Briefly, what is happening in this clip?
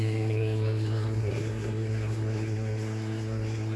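Gleaner combine harvester running while cutting wheat: a steady deep engine hum with higher droning machine tones over rushing noise.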